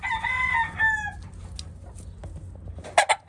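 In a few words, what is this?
rooster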